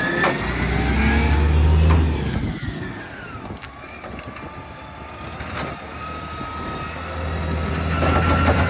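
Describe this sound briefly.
Side-loading garbage truck running as its hydraulic arm lifts and tips green-waste wheelie bins.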